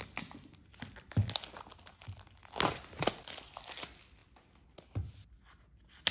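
Cardboard watch box being unwrapped by hand: plastic wrapping crinkling and the box's paper pull-tab strips tearing, in irregular rustles. A thump about one and a half seconds in is the loudest sound, and a sharp click comes near the end.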